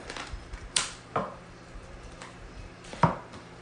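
A deck of oracle cards being shuffled by hand, with sharp slaps of cards: one about a second in, another just after, and the loudest a little past three seconds, along with lighter ticks of cards riffling.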